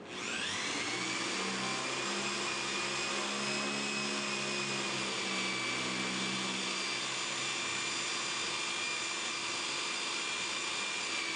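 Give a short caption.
Corded electric drill boring holes into a metal ceiling plate.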